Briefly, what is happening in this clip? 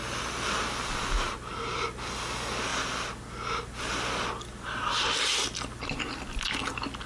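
Close-up chewing and slurping of instant ramen noodles, with breathing between mouthfuls and scattered short clicks.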